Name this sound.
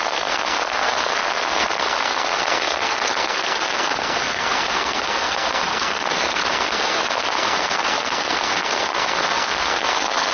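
rain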